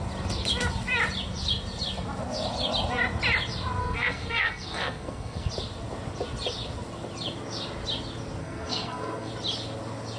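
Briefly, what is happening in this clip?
Chickens clucking.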